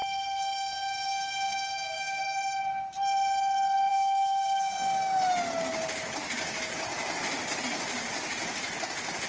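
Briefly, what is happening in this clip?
A WAP-5 electric locomotive's horn sounds in one long steady blast.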